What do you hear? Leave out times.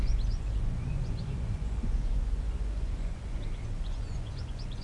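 Outdoor ambience: small birds chirping over and over above a low steady rumble.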